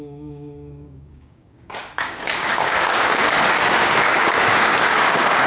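A man's unaccompanied sung final note holds and ends about a second in; after a brief hush an audience bursts into applause that builds and keeps going.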